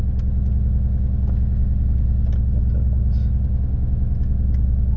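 A car engine running steadily, heard from inside the cabin as an even low hum, with a few light clicks and taps over it.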